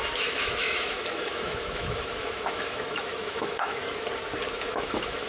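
A luchi frying in hot oil in a metal karai: steady sizzling, busiest in the first second as the dough disc puffs up. A few sharp metal clicks of a slotted frying spoon against the pan come later, the loudest a little before four seconds in.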